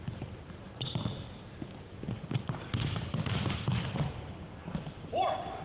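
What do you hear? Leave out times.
A basketball being dribbled on a hardwood court, a run of separate bounces, with sneakers giving brief high squeaks on the floor.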